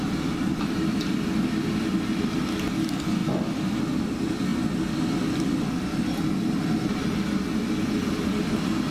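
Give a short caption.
Steady roar of a commercial kitchen's gas wok range and exhaust hood running, a constant low rush with a few faint clinks of utensils.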